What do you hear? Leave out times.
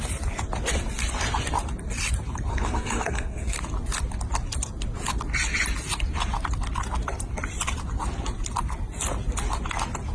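A young macaque chewing and biting into strawberries: a steady, irregular run of wet smacking and munching clicks, with a few sharper clicks, over a low steady rumble.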